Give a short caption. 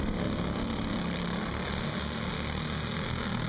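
A pack of dirt-oval racing go-karts with Briggs & Stratton Animal single-cylinder four-stroke engines running at race speed. Several engine notes overlap and shift in pitch as the karts go around the track.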